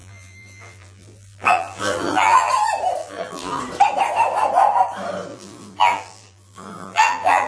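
Dog barking: after a quiet start, a fast string of barks for about three seconds, then a few separate barks near the end.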